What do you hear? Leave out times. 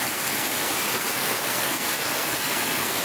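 Heavy rain pouring onto a flooded road, a steady dense hiss of drops striking standing water.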